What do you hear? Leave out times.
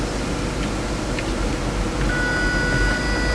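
Arduino-driven PC case fan running with a steady whir.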